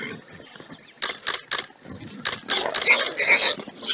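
Wild boar squealing under a leopard's bite, one longer squeal about three seconds in, with a few sharp clicks before it.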